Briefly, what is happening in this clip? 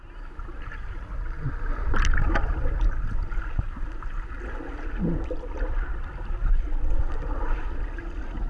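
Muffled underwater gurgling and bubbling of lake water heard through a submerged action camera, with swimmers churning the water.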